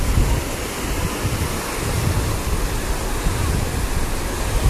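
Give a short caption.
Swollen, muddy floodwater rushing and churning past railway bridge piers: a steady rushing noise.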